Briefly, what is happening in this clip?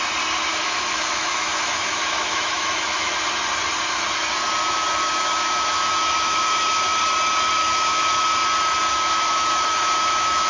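A small electric blower motor running steadily.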